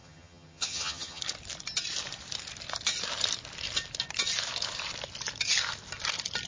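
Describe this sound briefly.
A metal spatula stirring and scraping a pile of crabs and clams in an aluminium wok, the shells clattering and clinking against each other and the pan.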